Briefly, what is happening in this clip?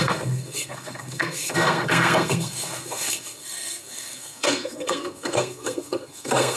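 Plywood star knobs being handled and spun by hand on their threaded bolts: irregular bursts of wood rubbing and scraping, with light knocks and clicks.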